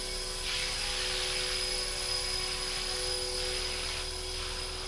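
Blade 330S electric RC helicopter hovering, its rotors and motor giving a steady whine. A hiss swells in about a second in and fades after about four seconds.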